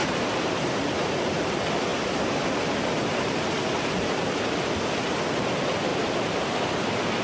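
Steady rushing of tsunami floodwater surging over land, an even wash of water noise with no breaks.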